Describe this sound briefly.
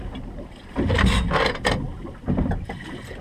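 Water slapping and lapping against the hull of a drifting fishing boat, with wind buffeting the microphone in irregular gusts.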